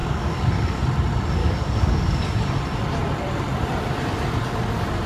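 Steady low rumble of a parked ambulance's engine idling, with street traffic around it.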